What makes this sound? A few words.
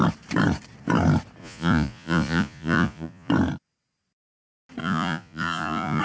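wild boar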